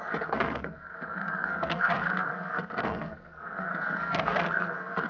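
Rowing shell under way: water rushing along the hull and splashing at the oar blades, surging and easing about every two and a half seconds with the stroke, with many sharp clicks and knocks from the oars and rigging.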